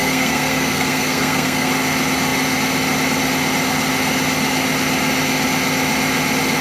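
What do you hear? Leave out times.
CNC milling machine running steadily with a workpiece spinning in its spindle while it works as a lathe: a constant motor hum with a steady high whine above it.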